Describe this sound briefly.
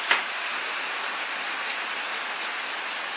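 Steady rain falling, with a cleaver knocking on a wooden cutting board as garlic cloves are cut.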